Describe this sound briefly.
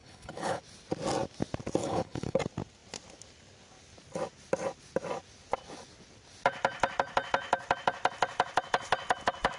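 Kitchen knife chopping on a wooden cutting board: irregular cuts.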